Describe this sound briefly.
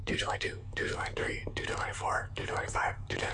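A man whispering numbers in a steady count, one number after another.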